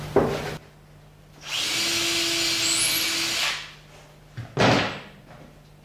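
Cordless drill running steadily for about two seconds, driving a screw into a cedar roof board. A knock sounds just before it and another about four and a half seconds in, as boards and tools are handled.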